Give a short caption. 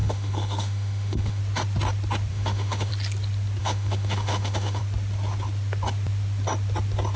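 Glass dip pen nib scratching across textured grid paper as words are written, a continuous run of short scratchy strokes with small clicks as the nib lifts and lands. A steady low hum runs underneath.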